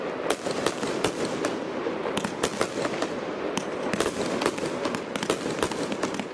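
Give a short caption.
Fireworks display: a dense, unbroken barrage of aerial shell bursts.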